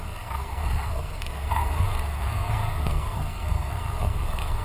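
Low, unsteady wind rumble on a running camera's microphone, with faint crunching footsteps on gravel.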